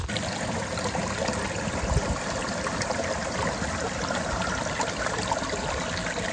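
Small, shallow creek running over rocks, a steady trickle of water.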